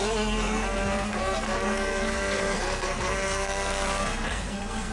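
Two-stroke 65cc motocross bike engines revving hard as riders race past. The pitch dips early on, holds a steady high note through the middle, then falls away about four seconds in as the throttle comes off.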